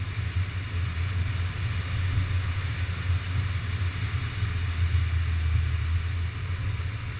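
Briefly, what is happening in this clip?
Car driving at road speed, heard through a camera mounted on the outside of the car.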